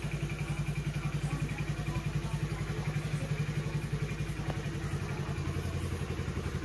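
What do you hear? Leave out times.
A 2008 TVS Scooty Pep+ scooter's small single-cylinder four-stroke engine idling steadily just after starting up, its first run after standing for a long time.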